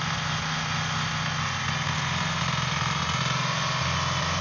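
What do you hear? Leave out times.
Walk-behind mini rotary tiller's small engine running steadily under load while its tines turn the soil.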